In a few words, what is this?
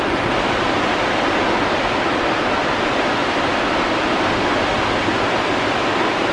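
river rapids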